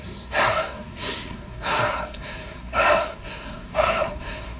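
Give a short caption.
A man panting hard after an all-out Tabata interval on an upright rowing machine.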